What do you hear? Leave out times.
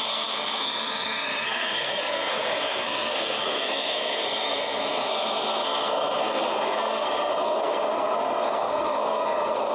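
Electric drive motors and gearboxes of radio-controlled model machines whining over a steady mechanical hum. The whine rises and falls in pitch again and again as the models speed up and slow down.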